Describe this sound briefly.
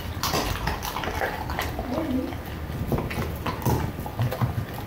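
Siberian husky chewing scraps of rotisserie chicken off a tile floor: faint, irregular crunches and clicks of teeth on meat and bone.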